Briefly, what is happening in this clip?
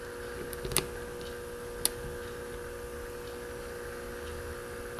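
A lock pick and tension wrench working the pins inside a FarmerFreak 6-pin mortise cylinder: scattered light metallic clicks and scrapes.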